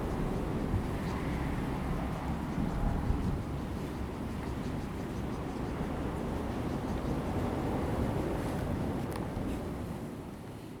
大鳥村, Dawu Township - the waves
In the lounge area, Sound of the waves, The weather is very hot
Zoom H2n MS +XY
Taitung County, Taiwan